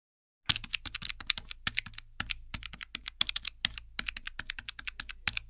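Rapid fingernail taps on a smartphone touchscreen, several a second, entering numbers into the calculator app. They start suddenly about a second in, after a moment of silence.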